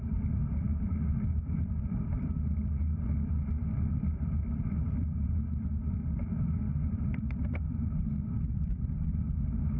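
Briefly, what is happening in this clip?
Wind buffeting a handlebar-mounted GoPro Hero3+ on a moving road bike, with road noise from the tyres: a loud, steady low rumble.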